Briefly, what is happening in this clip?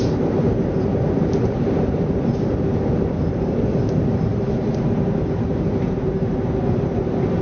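Cabin sound of a Stockholm X10 electric commuter train running on the rails: a steady low rumble with a constant hum, and a few faint clicks.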